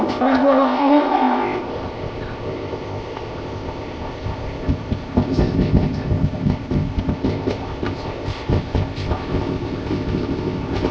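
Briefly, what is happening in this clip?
Express train running at speed, heard from on board: steady rolling noise and wheels clattering over the rail joints.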